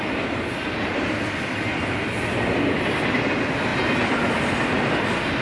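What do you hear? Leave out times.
Double-stack intermodal freight train's loaded well cars rolling past: the steady noise of steel wheels running on rail, with faint occasional clicks.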